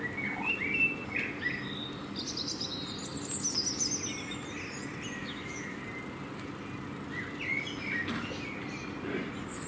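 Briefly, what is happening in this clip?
Small songbirds chirping and singing in scattered short phrases, over a faint steady low hum.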